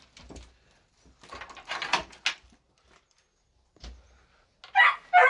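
Knocks and scraping of a wooden rabbit-hutch door being handled, with a thump a little after three and a half seconds in, then a dog barking a few times near the end.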